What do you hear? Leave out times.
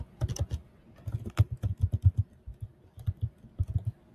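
Typing on a computer keyboard.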